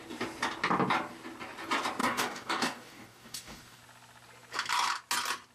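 Metallic clinks and scrapes from screws, a small bracket and hand tools being worked against the sheet-metal blower shroud of a Suburban RV furnace. There are several separate sharp clinks, then a louder scrape about four and a half seconds in.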